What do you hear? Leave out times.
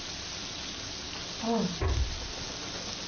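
Thin-sliced pork belly wrapped shrimp sizzling steadily on a tabletop grill.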